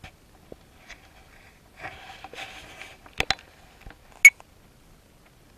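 Porcelain dishes being handled in a quiet room: a faint rattle, two small clicks, then one sharp clink about four and a half seconds in.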